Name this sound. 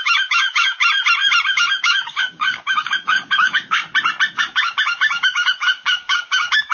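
eagle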